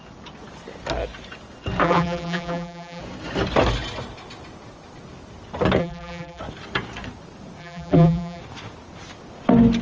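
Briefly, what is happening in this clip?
An axe knocking and prying against a frozen, snow-covered white pine log, a series of separate thunks as the log is worked over on the sawmill bed.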